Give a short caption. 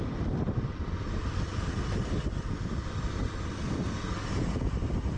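Hero XPulse 200 motorcycle's single-cylinder engine running steadily while riding at about 30 km/h, heard from a bike-mounted camera along with wind and road noise.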